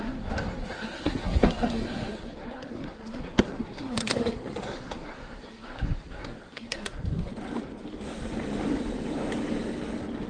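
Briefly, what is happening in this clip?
Mountain bike rolling along a dirt singletrack: the knobby tyres run on packed dirt while the bike's drivetrain clicks and rattles. Sharp knocks come over bumps.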